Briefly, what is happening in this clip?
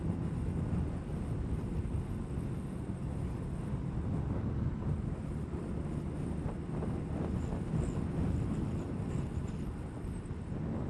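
Motorcycle riding at road speed: steady wind rush over the microphone mixed with a continuous engine drone.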